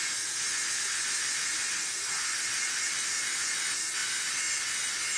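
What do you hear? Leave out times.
Sandblasting cabinet's blast gun spraying abrasive onto metal brackets.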